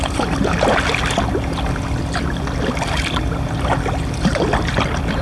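Water splashing and lapping against a fishing kayak, with scattered small knocks and splashes at irregular moments.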